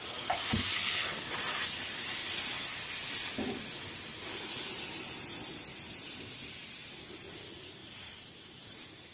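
Green gas hissing into a WELL G74 gas-blowback AK magazine as it is charged from a can. It then keeps hissing out of the magazine, slowly fading: the magazine's seals are leaking hard.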